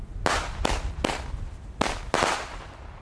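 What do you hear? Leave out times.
Nico Magic Djinn 16-shot consumer firework battery firing.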